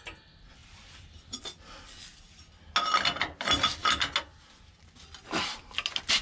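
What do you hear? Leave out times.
Steel clinking and scraping as the axle nuts and keyed lock washer are worked off a heavy truck's rear wheel hub.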